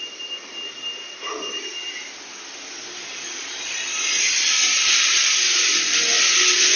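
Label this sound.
hiss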